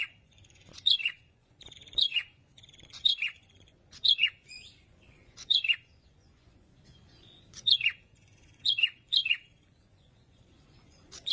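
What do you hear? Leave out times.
Male ashy tailorbird (prenjak lumut) giving short, sharp, high calls that drop quickly in pitch.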